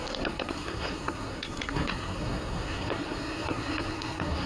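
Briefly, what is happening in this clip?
Scattered light clicks and knocks from handling and footsteps at a snowy chicken coop.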